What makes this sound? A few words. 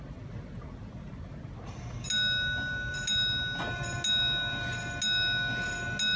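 crossing bell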